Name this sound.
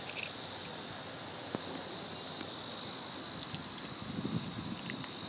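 insects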